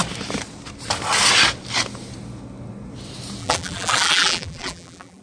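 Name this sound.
snow shovel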